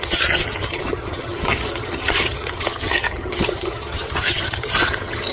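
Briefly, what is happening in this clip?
Footsteps crunching on a dirt forest trail strewn with dead leaves and twigs, at a walking pace.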